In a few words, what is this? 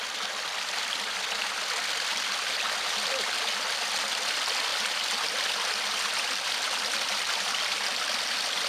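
stream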